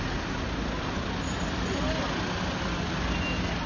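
City street traffic close by: vans and cars idling and creeping past in slow traffic, with a steady low engine rumble and hum.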